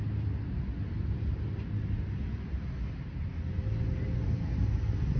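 Wind buffeting the microphone: an uneven low rumble that swells a little near the end.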